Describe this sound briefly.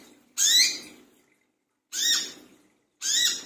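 Brown-throated sunbird (kolibri kelapa) calling.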